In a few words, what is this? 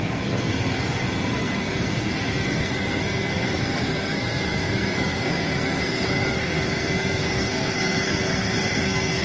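jet aircraft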